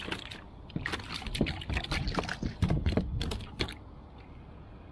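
A quick run of sharp clicks, knocks and rustles from handling a freshly caught small bream and the tackle on a plastic kayak. They stop about four seconds in, leaving a low steady wash of water and wind.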